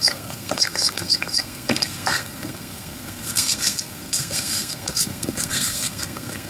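Light taps and clicks of small plastic toy figures and toy shopping bags being picked up and set down on a tabletop, with a soft rustle about the middle.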